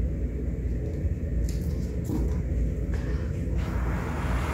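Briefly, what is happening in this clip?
A person blowing puffs of breath from close range onto wet acrylic paint to push it across the canvas.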